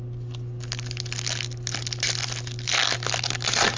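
Foil wrapper of a Topps Valor football card pack crinkling and being torn open by hand, a run of crackles with two louder bursts near the end.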